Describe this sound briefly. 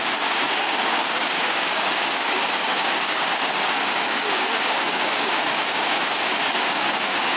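Waterfall pouring down a rock slab: a steady, loud rush of white water.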